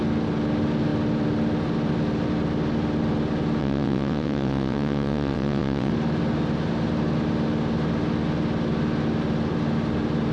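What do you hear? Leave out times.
Cessna 140's four-cylinder air-cooled engine and propeller droning in the cabin at a steady, unchanging power setting, with no change in pitch.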